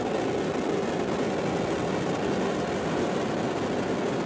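Firecrackers packed inside a burning Ravana effigy going off together in a steady, dense roar.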